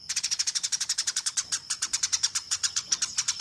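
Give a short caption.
Sparrows chirping.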